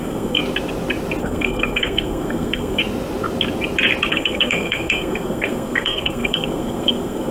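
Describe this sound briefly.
Computer keyboard typing heard over a phone's speaker: irregular runs of quick key clicks with short pauses between them, over a faint steady line hum.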